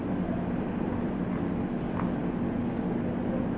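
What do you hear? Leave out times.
Steady low background hum of room noise, with a few faint clicks, among them a computer mouse click as a button is pressed.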